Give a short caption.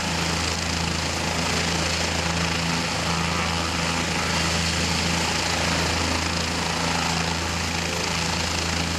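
Bell 206 helicopter running on the ground, its turbine engine and two-blade main rotor turning: a steady low drone with a hiss above it.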